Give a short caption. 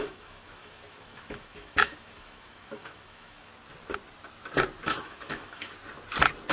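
Irregular clicks and knocks of metal electrode-plate cells on threaded rods being set into the compartments of a plastic box, metal tapping against plastic.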